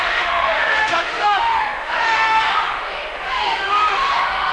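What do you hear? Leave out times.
Continuous speech.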